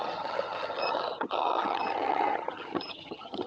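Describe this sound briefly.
Velcro strip being peeled off in two long ripping pulls.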